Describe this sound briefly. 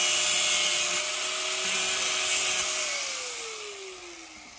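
Electric angle grinder running at full speed while grinding down a metal part, a steady whine over a harsh hiss.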